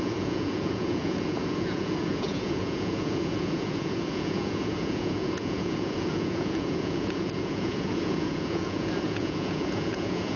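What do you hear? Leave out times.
Cabin noise in a Boeing 737-700 with CFM56 engines as it lands: a steady, loud mix of engine and airflow noise.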